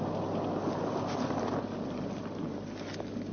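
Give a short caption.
A vehicle's engine drawing near.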